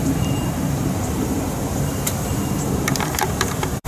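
Steady low background hum, with a quick cluster of clicks and rattles near the end as the clamp meter and wires are handled.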